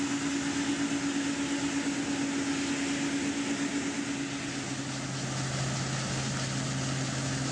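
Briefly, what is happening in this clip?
Hazelnut harvest machinery running: a low rumble.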